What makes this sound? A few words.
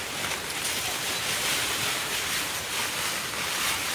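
rain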